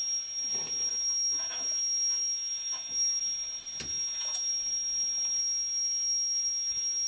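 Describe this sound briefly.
A steady high-pitched whine over a low hiss, with a few sharp knocks and taps as dough is worked in a metal basin.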